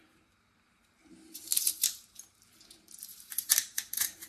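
Kitchen knife working garlic cloves: a few short, sharp clicks and scrapes, one cluster about two seconds in and another near the end.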